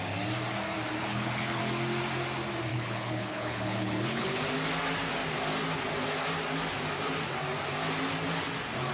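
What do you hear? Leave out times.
Monster truck engine revving hard, its pitch climbing and dropping again and again as the truck is driven and wheelied around the arena floor.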